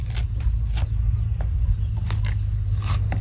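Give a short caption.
Knife scoring and peeling the thick rind of a green citrus fruit.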